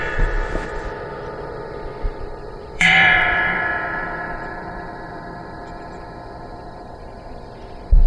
Sound effects > Other
waterphone tapping Jan172026
One minute of tapping sounds on the Waterphone. The Standard model, (e.g. not the "Whaler") built and signed in Hawaii by the patent-holder Richard A. Waters, the year 2000. Patent no. 3896696 Recording with standard mics on the Zoom H6.
waterphone, ambient, percussion